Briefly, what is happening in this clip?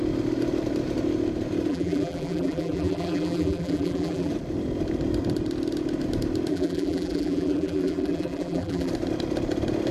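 The two-stroke single-cylinder engine of a 2006 KTM 200 XC-W enduro bike, running at a steady, fairly constant speed while the bike is ridden over a gravel trail.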